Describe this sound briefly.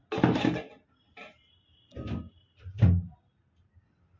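Kitchen dishes and utensils being handled: three bursts of clatter and knocking.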